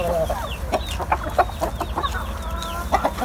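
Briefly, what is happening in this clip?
A flock of domestic hens clucking softly as they peck and feed on fresh greens.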